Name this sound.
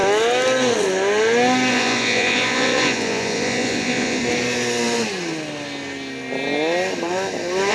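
snowmobile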